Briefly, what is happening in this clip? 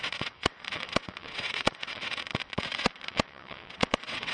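Celtic Fireworks 'The Tardis', a 126-shot single-ignition firework cake, firing continuously.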